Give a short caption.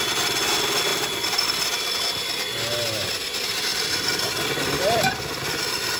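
Electric hand mixer running steadily.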